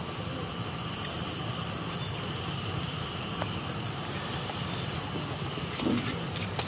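Steady outdoor insect chorus, a high even drone, with a few faint soft ticks near the end.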